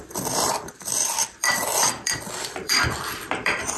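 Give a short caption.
Brass pestle grinding and tapping saffron threads in a small brass mortar: a run of irregular metallic clinks and scrapes.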